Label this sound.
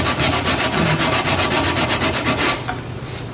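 sandpaper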